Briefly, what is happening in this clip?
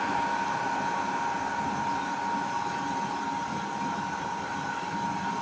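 Namkeen (farsan) extruding machine running steadily with a constant high whine, over the steady hiss of dough strands frying in hot oil in the wok below.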